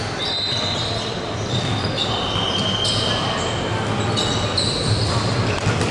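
Basketball play on a hardwood court: the ball bouncing and sneakers squeaking on the floor several times in short, high squeals.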